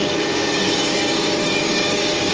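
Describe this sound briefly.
ShopBot CNC router running steadily, its spindle whining as the bit cuts into an OSB sheet, with the dust collection running through the spindle's hose.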